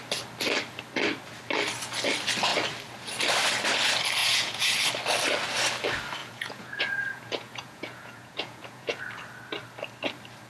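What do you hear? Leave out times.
Someone biting and chewing a crispy cornmeal-breaded chicken tender close to the microphone.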